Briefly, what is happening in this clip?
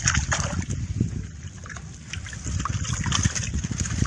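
Water splashing and dripping as a mesh keep net full of milkfish is worked in and out of the water, over a steady low rumble.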